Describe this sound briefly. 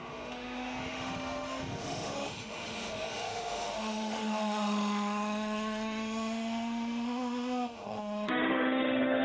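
Engines of classic rally-style competition cars driven hard up a hillclimb course, one after another. The engine note climbs and drops repeatedly with the gear changes.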